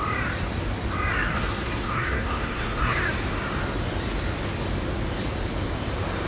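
A crow cawing several times in quick succession during the first three seconds, over a steady background hiss.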